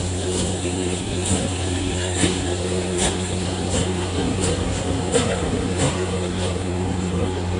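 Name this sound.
steam locomotive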